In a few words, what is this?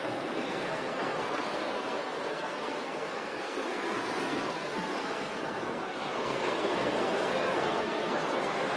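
running water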